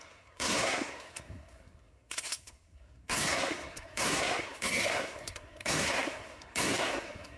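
Shotgun fired in a string: a single shot, a pause of about two and a half seconds, then six more shots about a second apart, each with a short echo.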